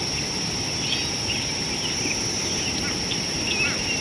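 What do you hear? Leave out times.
Steady high-pitched insect drone with many short bird chirps and calls over it.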